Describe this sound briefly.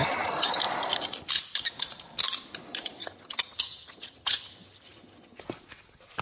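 A small metal pick and screwdriver scraping and clicking inside a muddy brake caliper, picking out caked dirt. Irregular sharp ticks.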